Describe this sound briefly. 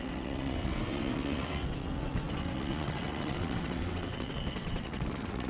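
Scooter engine running on the move, its pitch rising and falling as the rider speeds up and eases off, under a steady rush of road and wind noise.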